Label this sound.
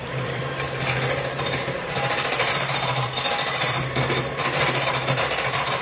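hand mixer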